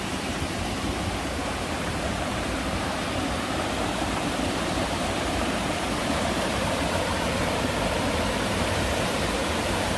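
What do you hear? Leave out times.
Fast-flowing rocky mountain stream rushing over boulders, a steady rush that grows gradually louder.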